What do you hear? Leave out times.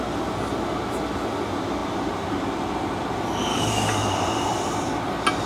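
MIG welder striking short tack welds on a steel lug.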